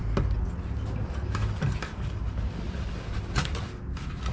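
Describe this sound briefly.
Filleting knife working a fillet off a Murray cod's backbone on a stainless steel platter: scattered light clicks and scrapes of the blade on bone and metal, over a low steady hum.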